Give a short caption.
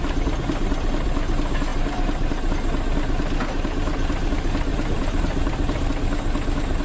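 Case single-cylinder steam traction engine running on the belt, its exhaust chuffing in a rapid, even beat as the flywheel turns.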